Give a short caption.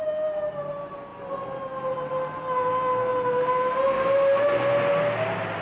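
A police siren wailing, its pitch slowly rising and falling.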